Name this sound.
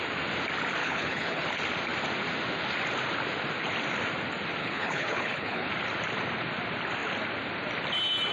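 floodwater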